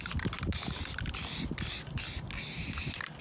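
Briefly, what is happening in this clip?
Aerosol spray-paint can hissing in a run of short sprays with brief breaks between them, as letters are painted onto cardboard, with light clicks among the sprays.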